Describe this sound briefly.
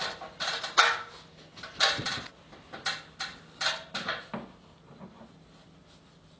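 Clattering of hard household objects being handled.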